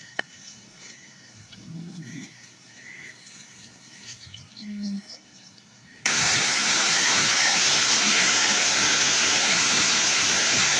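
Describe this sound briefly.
Mountain stream rushing over stones.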